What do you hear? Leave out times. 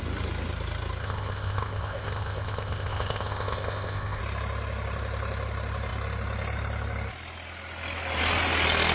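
Farm tractor's diesel engine running steadily with a low drone.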